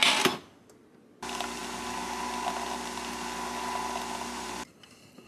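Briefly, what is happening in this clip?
Nespresso Vertuo coffee machine.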